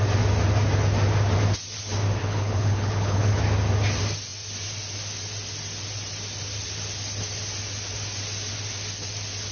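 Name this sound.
spray gun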